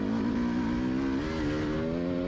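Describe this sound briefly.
KTM two-stroke dirt bike engine heard from the rider's position, revving up and down with throttle and gear changes, its pitch rising and falling repeatedly.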